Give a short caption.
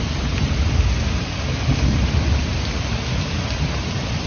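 Steady rain falling while thunder rumbles.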